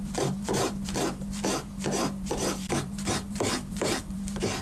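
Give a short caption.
Chef's knife chopping sliced button mushrooms on a bamboo cutting board.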